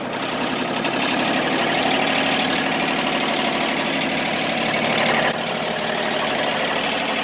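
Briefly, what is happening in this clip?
Wood-Mizer LT50 Wide sawmill engine running steadily, just started cold on a frosty morning. It is run to warm the mill and thaw its frozen lines.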